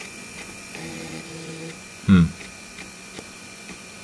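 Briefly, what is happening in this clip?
Amstrad CPC 6128's 3-inch floppy drive running with a disk spinning, a faint hum and light ticking, while it tries to read a disk that gives a "Read Fail" error.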